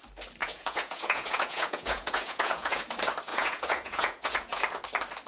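Audience applauding: a dense patter of many hands clapping that starts just after the opening and dies away near the end.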